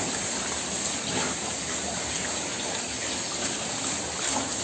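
Steady hiss of water spraying in a pig pen, used to cool and wash the pigs.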